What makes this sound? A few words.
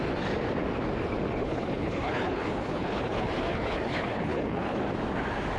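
wind and surf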